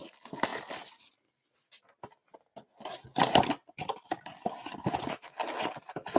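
Cardboard card boxes and wrapped packs being handled: irregular rustling and scraping with small knocks, with a quiet pause about one and a half seconds in and louder rustles in the second half.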